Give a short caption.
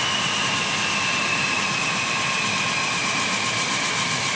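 Four Allison T56 turboprop engines of a CC-130H Hercules running on the ground, a steady propeller and turbine drone with a high whine that slowly falls in pitch.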